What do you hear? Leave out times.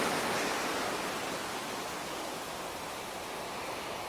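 Small waves breaking and washing up a sandy beach.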